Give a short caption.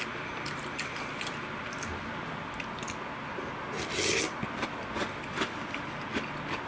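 Close chewing of crunchy chocolate cereal balls in milk.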